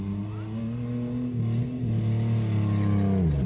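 Off-road 4x4 engine revving under load: the revs climb a little, hold high, then drop about three and a half seconds in.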